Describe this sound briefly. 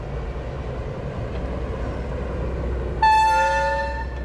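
DB class V 60 diesel shunting locomotive running toward and past, its engine growing louder as it approaches.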